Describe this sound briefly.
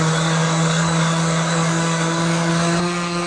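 A few quick scraping strokes of a putty knife on a yacht keel's old antifouling paint.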